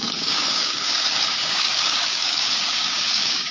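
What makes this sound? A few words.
pouring water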